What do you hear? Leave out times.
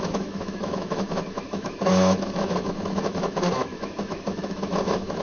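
Voron 3D printer running a high-speed print: the stepper motors buzz and whine in rapid, ever-changing bursts as the toolhead darts back and forth at 350 mm/s with very high acceleration, over a steady low hum.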